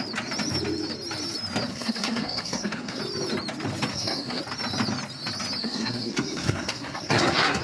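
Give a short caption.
Domestic pigeons cooing in a loft's nest boxes, many low coos overlapping throughout, with a steady high-pitched chirring underneath.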